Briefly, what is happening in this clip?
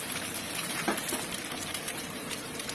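Egg frying in hot oil in a wok with sliced onions and dried shrimp: a steady sizzle full of crackling spatters.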